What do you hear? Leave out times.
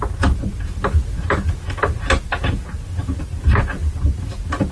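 Light scattered clicks and ticks of a power cable and its plug being handled and unplugged from the back of a fish-finder unit.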